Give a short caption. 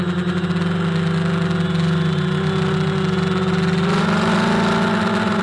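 DJI Phantom FC40 quadcopter's motors and propellers humming steadily, heard up close from its on-board camera.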